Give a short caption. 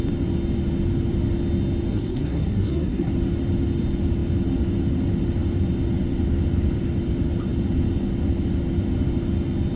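Steady cabin noise inside a jet airliner on its landing approach: an even roar of engines and airflow with a droning tone under it.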